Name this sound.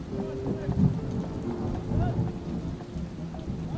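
thunderstorm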